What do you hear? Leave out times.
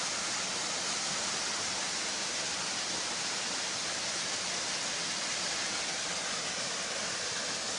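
Small waterfall pouring into a pool: a steady, even rushing hiss of falling water that does not let up.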